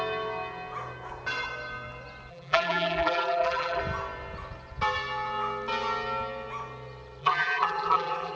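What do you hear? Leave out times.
Ambrosian church bells swinging in their tower.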